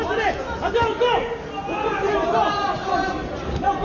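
Several voices talking over one another, chatter in a large hall.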